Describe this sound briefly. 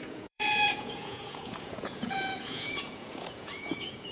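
Forest birds calling.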